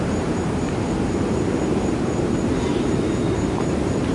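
An insect chirping steadily in a high, even pulse about four times a second, over a steady low rumbling noise.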